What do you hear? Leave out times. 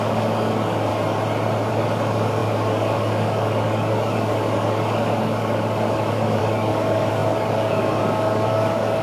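A vehicle's engine running steadily at a low, even pace while it moves a car that will not run.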